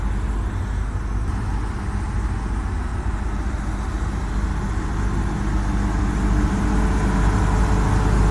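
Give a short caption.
Truck-mounted vacuum road sweeper at work: its four-cylinder diesel auxiliary engine running steadily, driving the suction fan and the spinning side brush as it sweeps along the kerb. A constant low engine hum sits under a steady rushing hiss.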